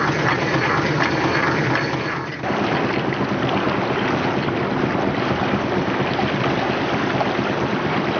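A steam launch's engine running with a quick, even beat, heard close by the boiler fittings; about two and a half seconds in it gives way to water rushing and splashing along the hull of the moving boat.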